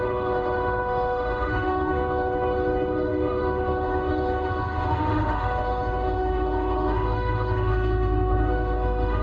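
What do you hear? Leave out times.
Ferromex diesel locomotive's multi-chime air horn blowing one long, steady chord as the train pulls away, over the low rumble of the train.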